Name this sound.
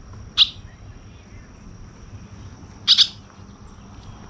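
bird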